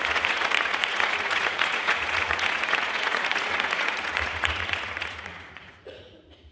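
A roomful of people applauding with dense clapping that fades out over the last two seconds.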